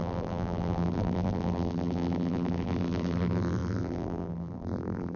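A motor vehicle driving past, its engine tone steady and then falling about three and a half seconds in as it goes by.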